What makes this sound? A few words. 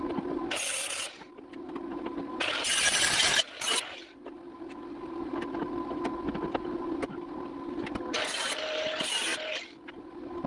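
grinder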